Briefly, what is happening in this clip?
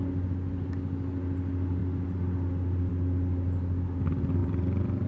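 Cessna 208 Caravan's single Pratt & Whitney PT6A turboprop and propeller droning steadily in flight, a constant pitched hum.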